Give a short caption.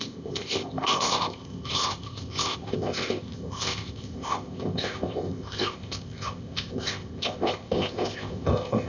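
Close-up crunching and chewing of thick kettle-cooked potato chips, a run of irregular crisp crunches.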